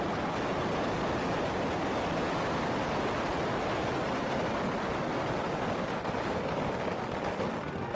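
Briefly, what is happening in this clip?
A dense, unbroken barrage of fireworks and firecrackers going off, the bangs and crackles running together into a steady, loud hiss of noise.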